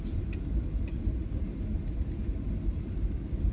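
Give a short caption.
Steady low rumble inside the cabin of a Boeing 737-700 as it taxis, its engines at idle.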